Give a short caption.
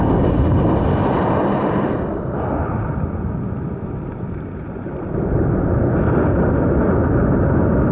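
Sea waves breaking and washing up over a pebble beach.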